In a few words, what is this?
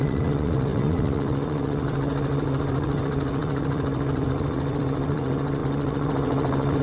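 engine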